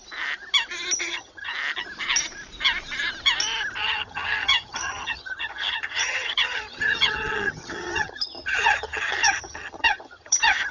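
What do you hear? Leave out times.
A flock of Eurasian coots calling: a dense chatter of many short, sharp, overlapping calls without a pause.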